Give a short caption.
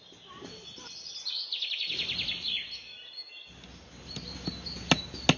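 Hammering.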